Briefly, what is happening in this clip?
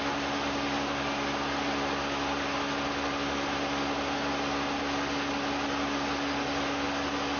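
A steady machine hum.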